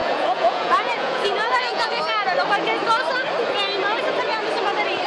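Crowd chatter: many voices talking at once, steady throughout.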